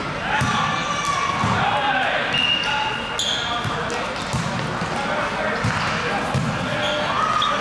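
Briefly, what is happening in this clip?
Volleyball being played on an indoor gym court: several players' voices calling and chattering over one another, with repeated sharp thuds of the ball being hit and landing, echoing in the large hall.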